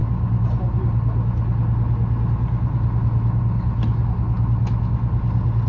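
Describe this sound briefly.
Charter fishing boat's engine idling, a steady low drone.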